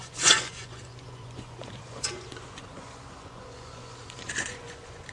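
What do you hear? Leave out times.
Handling and movement sounds of someone moving about in a wooden attic: irregular clicks, knocks and rustles, a few of them sharp and loud.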